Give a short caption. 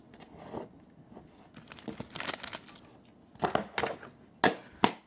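Plastic toy packaging being handled and torn open.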